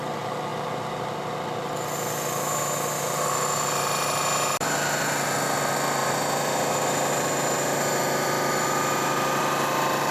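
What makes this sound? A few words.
belt grinder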